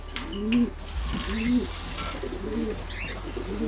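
Domestic pigeons cooing: a steady run of short, low coos, one or two a second.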